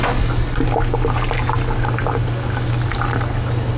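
A spoon stirring shrimp boil in a stockpot: faint liquid sloshing with scattered light clicks.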